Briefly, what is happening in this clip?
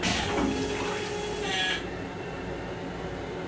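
Steady running noise inside an LIRR M7 electric railcar.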